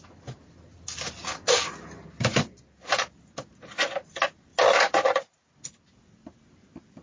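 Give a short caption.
Clicks, knocks and metal clatter of tools and parts being handled on a workbench.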